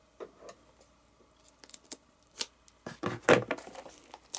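Packaging of a small mystery-mini figure being handled and opened: scattered light clicks and rustles, busiest and loudest about three seconds in.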